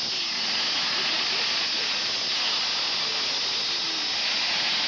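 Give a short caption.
Steam locomotive pulling its coaches out of the station, with steam hissing steadily from its open cylinder drain cocks.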